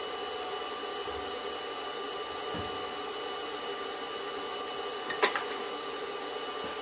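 Steady electrical hum with a faint high whine, and a quick cluster of sharp clicks a little past halfway through, as the truck's ignition is switched to the run position.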